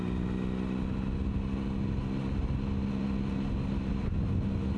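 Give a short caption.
Motorcycle engine running at a steady cruise, one even note that holds throughout, with wind and road rumble underneath.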